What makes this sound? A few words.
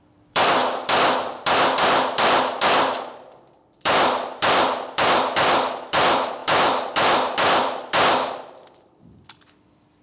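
pistol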